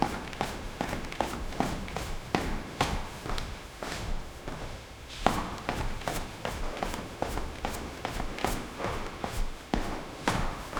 Sound effects > Human sounds and actions
FEETHmn Walking Down Footsteps Stone Staircase Sneaker old building Vienna
Me walking down a stone staircase recorded by myself with Røde NTG5 + Zoom F3
Footsteps, Staircase, Stairs, Stone, Walk, Walking